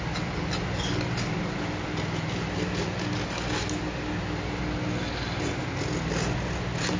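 Ridge gourd being peeled with a hand peeler: short, irregular scraping strokes of the blade along the skin, over a steady low hum.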